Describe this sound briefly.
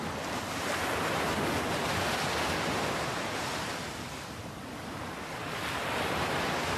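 Ocean surf.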